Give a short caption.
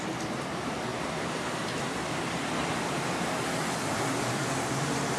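Vehicles driving through flooded street water, their tyres throwing up spray, over a steady rush of water.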